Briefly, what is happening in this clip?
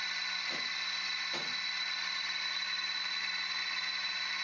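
Crankshaft balancing machine spinning a BMW R100GS airhead boxer crankshaft on its belt drive to measure the crank's imbalance: a steady high-pitched mechanical whine with a low hum beneath.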